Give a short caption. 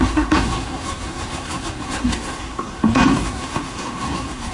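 Paintbrush rubbing and dabbing on a stretched canvas.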